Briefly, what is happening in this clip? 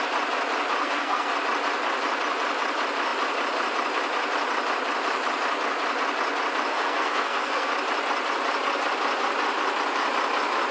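Truck-mounted hydraulic crane running steadily, its truck engine and hydraulics working as it holds and swings a boat in slings.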